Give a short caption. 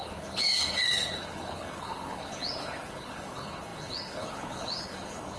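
Small birds chirping.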